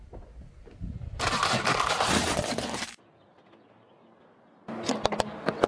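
Car tyre on rough asphalt, an even rushing noise for under two seconds that cuts off sharply. After a short quieter stretch, a tyre rolls over chalky toy ice-cream cones with a rapid run of sharp crunching cracks.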